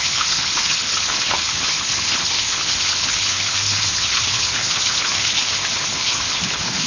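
Chicken wings in batter deep-frying in hot canola oil in a cast iron skillet: a steady sizzle with fine crackles. The sizzle is still strong, so the chicken is still cooking; it goes quiet once the chicken is done.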